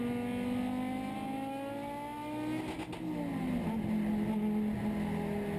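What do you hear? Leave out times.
Turbocharged 2.2-litre five-cylinder engine of a 1981 Audi Urquattro race car, heard from inside the cockpit, pulling hard under race load. Its pitch climbs and falls through the gears.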